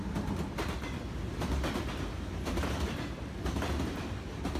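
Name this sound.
freight train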